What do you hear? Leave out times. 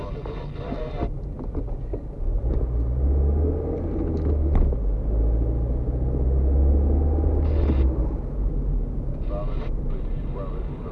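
Car driving through town heard from inside the cabin.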